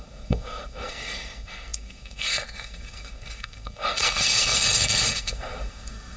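A wooden match struck on its matchbox about four seconds in: one sharp strike, then about a second and a half of hissing as the head flares and catches.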